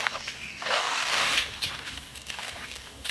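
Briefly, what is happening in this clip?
Shallow muddy paddy water splashing and sloshing as hands dig and grope through it, in irregular bursts.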